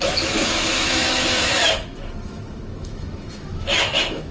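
Power drill running for about a second and a half while driving a screw, then stopping abruptly.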